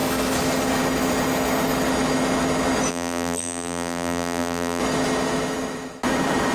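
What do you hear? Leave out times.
Kim Union UM-3DL three-die thread rolling machine running: a steady mechanical hum with a constant low tone, with a few faint clicks and taps.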